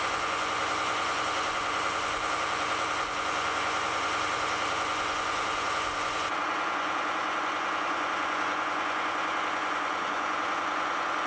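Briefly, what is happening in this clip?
Railway diesel engines idling steadily.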